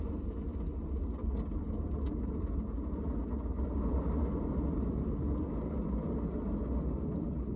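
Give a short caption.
Drive-through car wash machine working over the car, heard from inside the cabin: a steady mechanical whir with rushing water.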